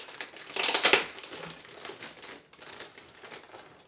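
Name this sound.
plastic bag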